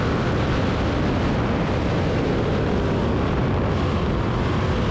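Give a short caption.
305 winged sprint car's V8 engine running hard on a dirt oval, heard from the cockpit.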